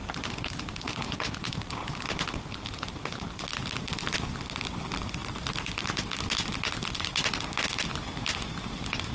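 Split firewood crackling in a portable steel fire pit: irregular sharp snaps and ticks, with one louder pop near the end.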